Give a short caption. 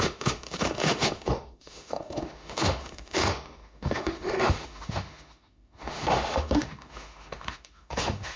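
Hands unboxing packages: rustling and crinkling of packaging and tape tearing off a cardboard shipping box, with many short clicks and knocks as the boxes and items are handled.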